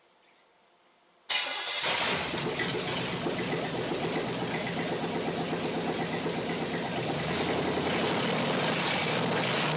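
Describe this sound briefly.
Chevrolet small-block 350 V8 running on open exhaust manifolds with no pipes.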